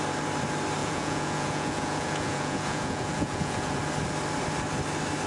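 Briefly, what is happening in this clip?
Tow boat's engine running steadily at towing speed, a constant drone over the rush of wake and wind.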